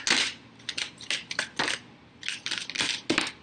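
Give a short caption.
A deck of tarot cards being shuffled by hand.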